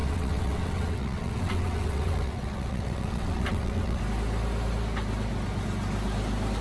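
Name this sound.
diesel engine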